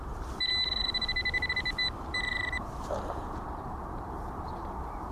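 Metal-detecting pinpointer (Nokta AccuPoint) beeping: a few short high beeps, then a rapid pulsing tone for about a second and a half and one more short beep, stopping about two and a half seconds in. It sounds as the probe homes in on a metal target in the soil, here a button.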